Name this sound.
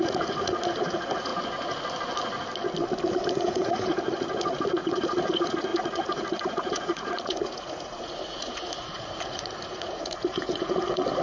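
underwater bubbles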